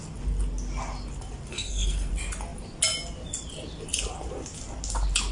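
Close, quiet eating sounds: chewing and small wet mouth sounds, with scattered clicks and squishes as fingers pick rice and smoked fish off a plate.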